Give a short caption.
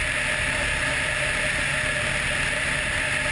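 Helicopter in flight: steady turbine and rotor noise.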